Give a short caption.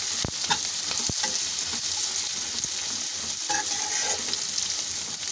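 Sliced spiny gourd (chathail) and onion sizzling steadily in oil in a non-stick frying pan. A spatula stirs them, with scattered scrapes and taps against the pan.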